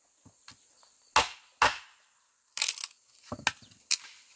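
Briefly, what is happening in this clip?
Chopping with a blade on wood.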